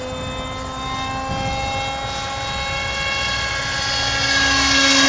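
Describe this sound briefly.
Whine of a foam RC park jet's Heads Up RC Zoom 450 electric motor turning a 6x3 propeller in flight. It holds a steady pitch.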